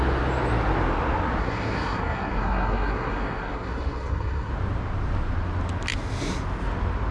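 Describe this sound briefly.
Steady outdoor background noise with a low, unsteady rumble.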